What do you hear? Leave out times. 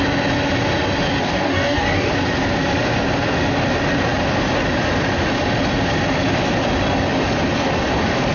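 Freight train cars, covered hoppers and tank cars, rolling past at a steady speed: loud, even wheel-on-rail noise with a few faint steady whining tones over it.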